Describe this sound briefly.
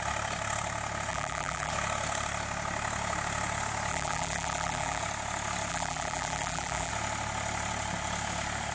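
Eicher 485 tractor's three-cylinder diesel engine running steadily under load as it drives a rotavator puddling a flooded paddy field.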